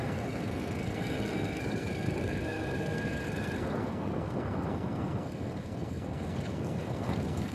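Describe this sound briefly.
80cc Bullet Train motorized-bicycle engine running under way, its pitch climbing several times as the bike picks up speed. Heavy wind rushes over the handlebar-mounted phone's microphone throughout.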